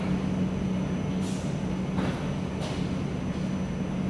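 Steady low mechanical drone with a constant hum and a rumbling undertone, and a few faint knocks over it, heard through the terminal glass.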